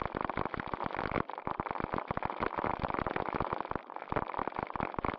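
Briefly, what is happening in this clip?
Onboard noise of a 1:16 JJRC Q76 RC car driving on a rough gravel road.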